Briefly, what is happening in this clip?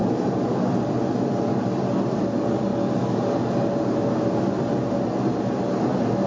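Bombardier Dash 8-400's turboprop engines and propellers heard from inside the cabin at low power while the airliner taxis: a steady, even drone with a faint steady hum above it.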